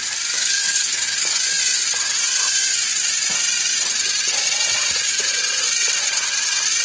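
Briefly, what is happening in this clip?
Battery-powered Thomas & Friends toy train motors whirring with a gear rattle as two engines push nose to nose against each other on plastic track, their whine wavering up and down under the strain.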